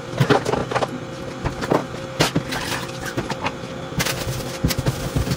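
Scattered light knocks and clicks of kitchen things being handled and set down on the counter, about ten at irregular moments, over a faint steady hum.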